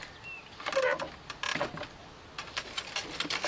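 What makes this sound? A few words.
air rifle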